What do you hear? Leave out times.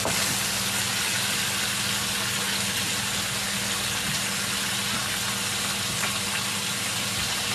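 Skin-on, bone-in chicken thighs sizzling steadily in hot fat as they sear skin side down in a pan, over a low steady hum. A few light knocks come through.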